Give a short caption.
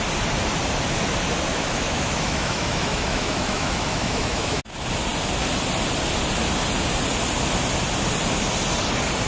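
Loud, steady rush of whitewater rapids and cascades on the Kaveri River at Hogenakkal, tumbling over rocks.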